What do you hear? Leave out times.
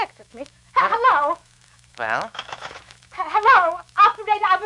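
Speech only: a voice speaking in short phrases with brief pauses between them, over a faint steady low hum.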